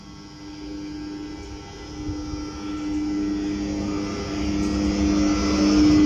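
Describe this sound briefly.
Slovak class 362 electric locomotive pulling a passenger train away and passing close by: a steady electric hum with a pitched tone that grows louder as it approaches.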